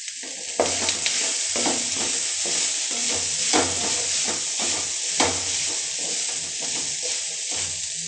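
Beetroot and grated coconut sizzling in oil in a metal kadai, stirred with a spatula: from about half a second in, the spatula scrapes through the food in repeated strokes over a steady frying hiss.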